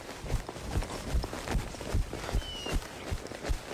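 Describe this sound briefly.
Horse trotting on a soft dirt arena.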